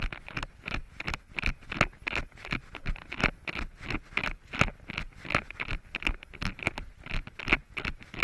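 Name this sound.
footsteps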